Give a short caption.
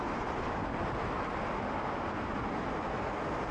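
Road traffic noise as a vehicle passes.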